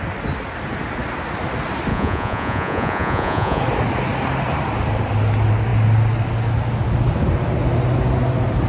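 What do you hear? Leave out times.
Road traffic.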